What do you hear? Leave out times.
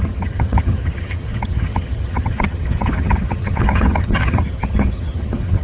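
Mountain bike rattling and clicking over rough, bumpy ground, with irregular sharp ticks and low rumbles.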